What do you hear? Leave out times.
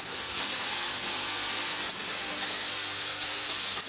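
Automatic bottle filling, plugging and capping machine running: a steady mechanical hiss and hum.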